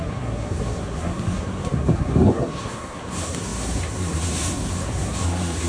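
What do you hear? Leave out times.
Inside a Meitetsu local train car running on the line: a steady low rumble from the car and rails.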